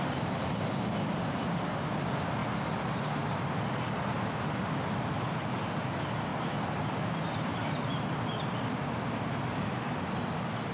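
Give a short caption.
Park ambience: a steady low background rumble.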